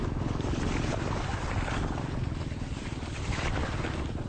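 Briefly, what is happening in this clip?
Wind buffeting the camera's microphone on a moving bicycle, with the tyres rolling and splashing through wet mud and puddles.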